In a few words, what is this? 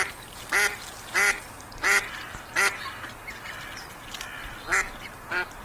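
duck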